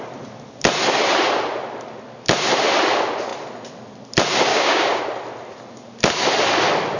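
Charter Arms Bulldog .44 Special compact five-shot revolver fired four times, the shots roughly two seconds apart, each followed by a long fading echo.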